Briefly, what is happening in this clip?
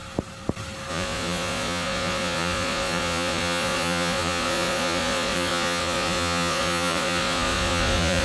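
Shop vacuum running steadily with a constant whine, its hose sucking yellow jackets from the entrance of a ground nest.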